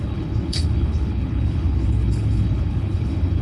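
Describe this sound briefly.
Small clicks and taps from the split halves and gears of a Traxxas TRX-4 two-speed transmission being handled.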